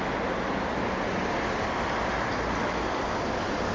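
Road traffic running steadily, with cars driving past close by.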